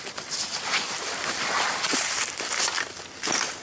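Rustling and crunching of nylon gear and dry leaf litter as a military ALICE backpack is taken off and set down on the forest floor, with one brief, louder crunch about three and a half seconds in.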